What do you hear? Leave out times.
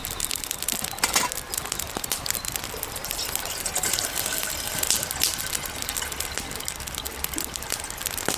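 Wood campfire crackling, with irregular sharp pops and snaps throughout.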